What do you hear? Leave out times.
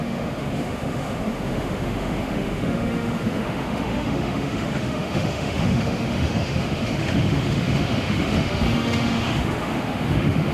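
Surf breaking and washing in shallow water, a steady rush of waves with wind rumbling on the microphone.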